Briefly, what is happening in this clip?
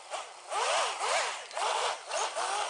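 An off-road 4x4's engine revving up and down over and over as it is driven hard, with scattered knocks and clatter.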